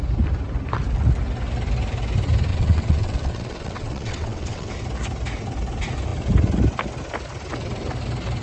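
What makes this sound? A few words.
diesel engine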